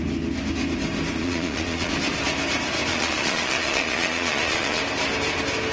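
Soundtrack of a stage dance piece played over a hall's speakers: a loud, steady, dense noisy drone with a few held tones. A new higher held tone comes in near the end.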